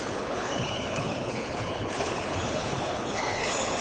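Steady din of a busy indoor badminton hall, with short high squeaks of court shoes on the floor scattered through it.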